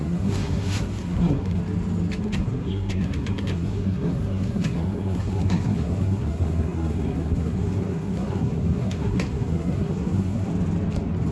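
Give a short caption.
Dover Oildraulic hydraulic elevator's pump motor running steadily as the car travels up, a low hum with a few faint clicks.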